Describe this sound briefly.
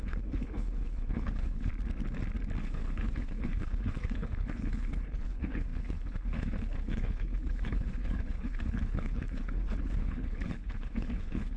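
Loud, steady wind rumble buffeting the microphone during fast movement, with scattered faint clicks and rattles.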